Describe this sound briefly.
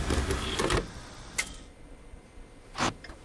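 Car stereo's CD player ejecting a disc.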